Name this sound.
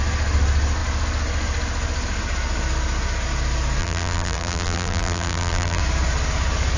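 scooter engine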